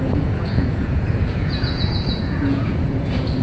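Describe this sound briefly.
Outdoor ambience with small birds chirping: two quick trills of rapid high notes and scattered short, very high peeps over a steady low background hum.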